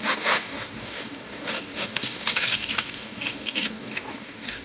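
Stainless steel watermelon slicer's curved blade cutting and scraping through watermelon flesh: faint, irregular wet scrapes and ticks.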